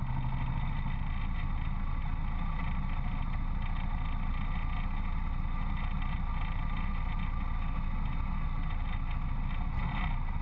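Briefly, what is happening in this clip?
A Harley-Davidson Road King motorcycle's engine running steadily at low road speed.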